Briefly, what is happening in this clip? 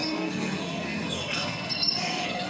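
Street traffic noise from motorcycles, scooters and auto-rickshaws running past, steady throughout.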